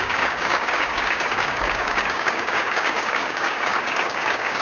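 Audience applauding steadily, with dense clapping from many hands.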